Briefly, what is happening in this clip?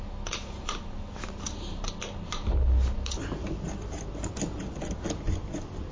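Hand work on water-manifold plumbing fittings: a series of clicks, knocks and scraping as parts are handled and fitted.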